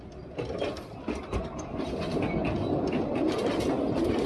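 Narrow-gauge train carriages rattling and clattering on the track. The clatter starts about half a second in and grows louder and denser.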